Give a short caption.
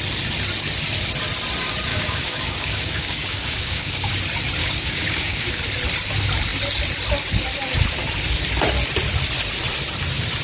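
Water pouring from a homemade PVC-pipe rain shower head, many thin streams falling in a steady, even hiss.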